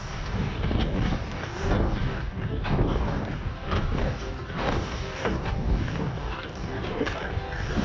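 Wind buffeting the microphone over the rush of water along the hull of a Laser sailing dinghy under way, with irregular splashes and slaps of chop against the bow.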